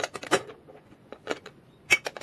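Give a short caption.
Irregular metallic clicks, clinks and rattles of hand work on a mountain bike's components and tools, in a few short busier stretches.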